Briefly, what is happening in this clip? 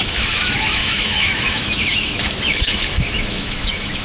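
Small birds chirping and calling over a low background rumble.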